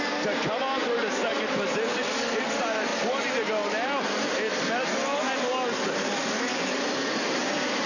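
Several dirt-track midget race car engines running together, their pitch rising and falling over and over as the cars lift and power through the turns.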